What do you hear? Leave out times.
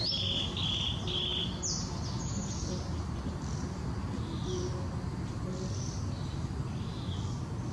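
Small birds chirping over and over, short high chirps that slide downward, over a steady low background rumble.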